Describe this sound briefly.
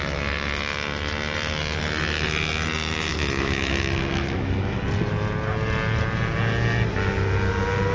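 Trials motorcycle engine running and being revved up and down as the rider works the bike through the section.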